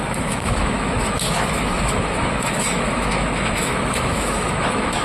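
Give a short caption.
Parakeets moving about a wire cage: irregular sharp clicks and taps of beaks and claws on the bars and perch, over a steady background hum.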